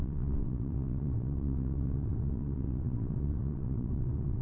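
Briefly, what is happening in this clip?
A 2024 Audi A3 Sportback 1.5 TFSI (turbocharged four-cylinder petrol) driving, with a steady engine and road rumble.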